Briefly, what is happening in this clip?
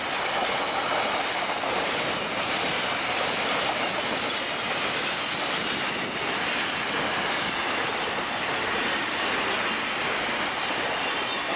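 Freight train container wagons rolling past close by on a sharp curve: steady clickety-clack of wheels over the rail joints with some high wheel squeal.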